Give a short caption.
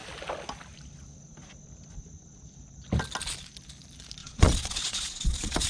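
A hooked spotted bass splashing and thrashing at the surface beside a boat as it is reeled in and landed.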